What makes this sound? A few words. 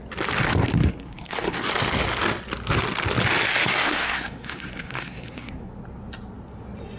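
burger wrapper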